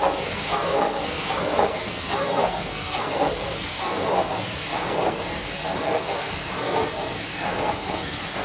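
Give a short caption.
Henry canister vacuum cleaner running with its crevice tool.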